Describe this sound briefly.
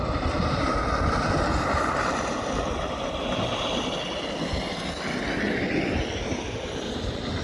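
Electric Bambino kart motor whining as the kart drives past, its pitch rising and falling with speed.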